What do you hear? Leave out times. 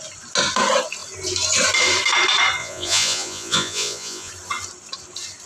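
Wooden spoon stirring sliced onions frying in ghee in a non-stick pot, with irregular scrapes and knocks of the spoon against the pot.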